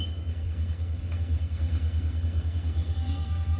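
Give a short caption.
A steady low rumble.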